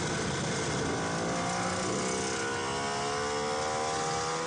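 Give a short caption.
Two-stroke Aprilia moped engine with an 88cc Bidalot factory cylinder kit on a roller dyno: idling.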